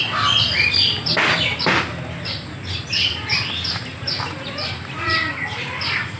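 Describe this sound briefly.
Small birds chirping busily and continuously, many short falling chirps overlapping.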